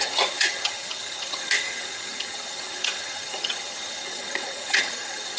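A few faint, sharp clicks and taps as a soldering iron tip and fingers work against a MOSFET's metal legs on a circuit board, several in the first two seconds and one more near the end, over quiet room tone.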